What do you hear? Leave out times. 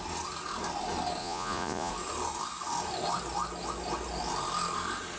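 Cordless drill boring into the sheet-metal trunk lid to enlarge a mounting hole, using a bit smaller than ideal.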